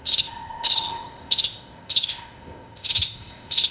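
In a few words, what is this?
animal chirp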